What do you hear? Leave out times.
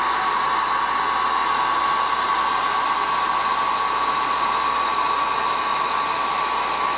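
Heat gun on its high setting running steadily: a loud, even rush of hot air with a steady whine.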